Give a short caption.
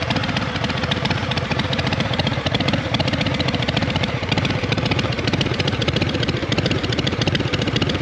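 2023 Harley-Davidson Fat Boy's Milwaukee-Eight 117 V-twin idling steadily through a newly fitted chrome Vance & Hines Big Radius 2-into-2 exhaust, which replaced the stock system and runs with a new tune.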